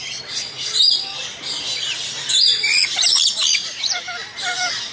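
Rainbow lorikeets giving sharp, high-pitched screeches, loudest about a second in and again in a cluster around three seconds, with a quick run of short chirps near the end.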